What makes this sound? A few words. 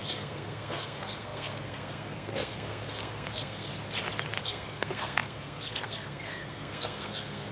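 bird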